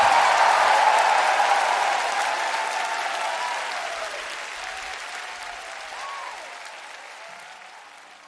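Concert audience applauding and cheering at the end of a live band performance, fading out steadily to silence.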